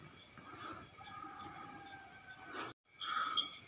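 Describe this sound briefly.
Night insects, crickets, chirring in a steady high trill.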